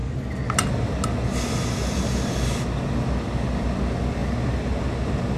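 Sharp click, then a smaller one, followed by a hiss of steam from an industrial steam iron for just over a second, over a steady low hum.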